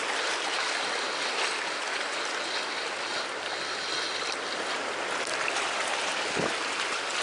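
Steady hiss of seawater washing at the harbour edge, with a few faint clicks in the second half.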